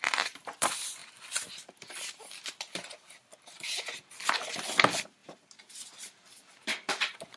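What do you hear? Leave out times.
A hardcover picture book being handled and opened: paper pages rustling, with light knocks, in irregular bursts.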